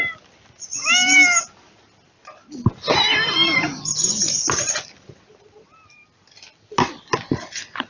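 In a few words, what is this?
cat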